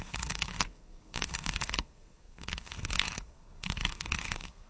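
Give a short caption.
Fingernails scratching rapidly on a bar of dark chocolate, close to a microphone.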